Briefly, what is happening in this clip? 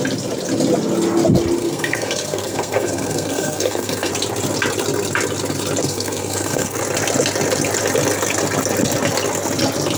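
Samsung WA80V4 top-loading washing machine filling: a steady stream of water pours from the inlet into the drum and splashes on the bottom of the tub, the fill stage of a cycle on a machine running again after its control module was replaced.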